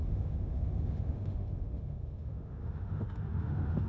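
Steady low engine and road rumble of a vehicle driving, heard from inside the cabin, growing a little louder and rougher about three seconds in as it picks up speed.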